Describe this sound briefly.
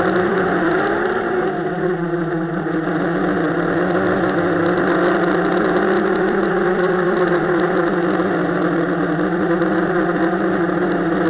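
ZMR250 quadcopter's four brushless motors and propellers buzzing, picked up by the camera on board.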